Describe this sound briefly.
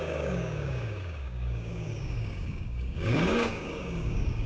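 Maserati Levante GTS twin-turbo V8 through a Fi Exhaust valvetronic catback with sport downpipes.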